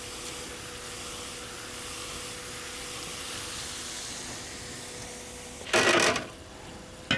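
Thin potato slices deep-frying in hot lard, a steady sizzle. Near the end the sizzle drops away and there is a brief loud clatter, then a sharp click about a second later.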